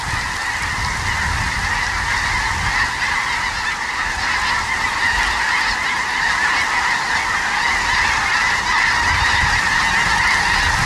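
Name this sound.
geese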